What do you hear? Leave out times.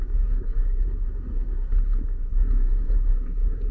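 Wind buffeting and road rumble picked up by a camera riding on a moving bicycle along a tarmac lane.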